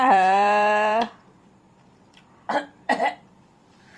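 A woman's drawn-out wailing cry, just over a second long, as she reacts to the sourness of a sauce-dipped lime piece in her mouth. Two short coughs follow about half a second apart.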